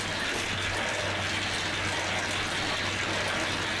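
Road bike on an indoor trainer whirring steadily under hard pedalling, its drivetrain and resistance unit giving an even rushing noise over a low hum.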